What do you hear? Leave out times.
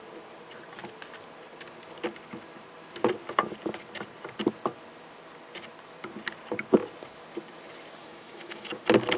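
Scattered metallic clicks and clinks of a hand cable crimper and heavy-gauge copper ring terminals being handled.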